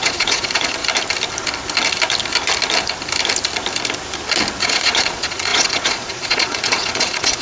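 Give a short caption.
A ferret lapping at the metal spout of a cage water bottle, the spout clicking in a fast, uneven run of ticks.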